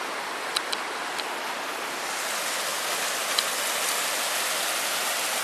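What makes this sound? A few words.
creek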